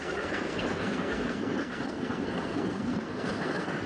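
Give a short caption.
Wheels of a moving passenger train rolling steadily over the rails at speed, heard from an open coach window.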